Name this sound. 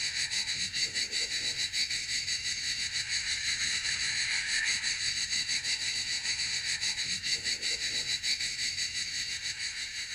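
insects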